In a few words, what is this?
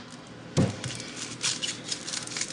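kitchen knife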